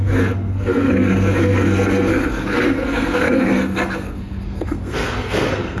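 Intake silencer being screwed by hand onto a piston air compressor's cylinder head: irregular rubbing and scraping as it turns on the threads.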